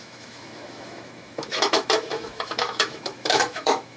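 Rustling and light scraping of a wool coat's fabric being handled as a sewing thread is drawn through it by hand. It begins about one and a half seconds in, in short irregular scrapes, and is loudest near the end.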